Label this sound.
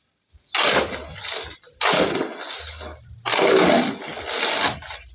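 shovel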